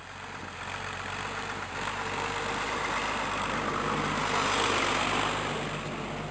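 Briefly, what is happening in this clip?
Deutz-Fahr AgroPrima 6.06 tractor's six-cylinder diesel engine running steadily under load while pulling a reversible plough through the soil.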